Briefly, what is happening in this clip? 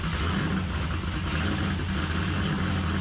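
Toyota GR86-bodied race car's engine running at a steady idle during a drivetrain warm-up. It is loud and even.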